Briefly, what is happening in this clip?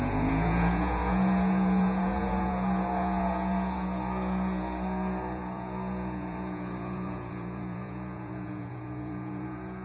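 Engine of a small pulling vehicle hauling a weight-transfer sled down a pull track.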